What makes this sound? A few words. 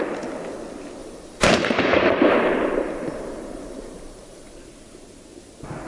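pistol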